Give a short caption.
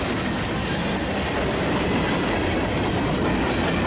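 Freight train cars rolling past on the rails.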